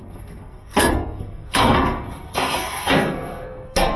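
The sheet-metal back panel of a top-load washing machine is pulled off and handled, giving about five loud bangs and clanks, roughly one a second, each with a short metallic ring.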